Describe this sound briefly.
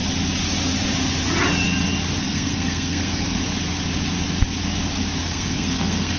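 Pneumatic jolt squeeze moulding machine running with a steady hum.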